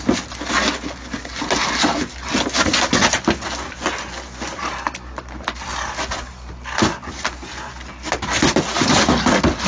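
A chocolate Labrador worrying a cardboard box on stone paving: the cardboard scrapes, crumples and knocks against the slabs in fits and starts. It is quieter for a few seconds in the middle, then busy again near the end.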